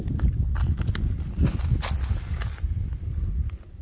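Footsteps on rocky, gravelly ground, a few irregular steps, over a steady low rumble of wind on the microphone.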